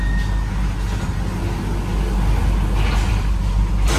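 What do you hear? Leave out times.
Railway station ambience.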